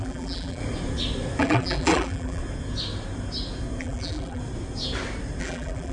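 Short high bird chirps repeating irregularly, roughly one every half second to a second, over a low steady hum, with a sharp double knock about one and a half seconds in.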